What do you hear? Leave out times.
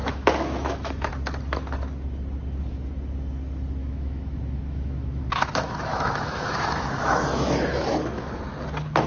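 Skateboard wheels rolling over rough asphalt, with several sharp clacks and knocks of the board hitting the ground.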